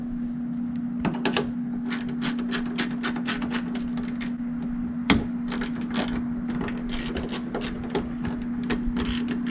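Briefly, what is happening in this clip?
Quick runs of light clicks and ticks as the truck's headlight and front-end trim pieces are pushed and clipped back into place by hand, over a steady low hum.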